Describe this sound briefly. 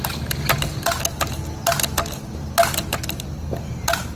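Crosman 760 Pumpmaster air rifle being loaded with a BB and handled: a string of about a dozen irregular sharp clicks and clacks of the bolt and plastic and metal parts.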